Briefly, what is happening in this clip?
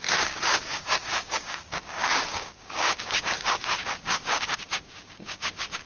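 Wild boar right up against a trail camera.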